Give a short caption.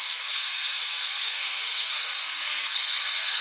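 Angle grinder fitted with a Ø125 mm diamond combination blade (Gift Duo II), grinding the edge of a granite slab. A steady high whine and grinding hiss that rise and dip slightly as the blade is moved along the stone.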